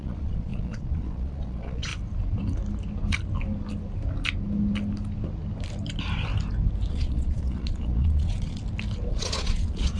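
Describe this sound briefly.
Close-miked eating of a shawarma wrap: repeated biting and chewing mouth sounds, with the foil and paper wrapper crinkling at times.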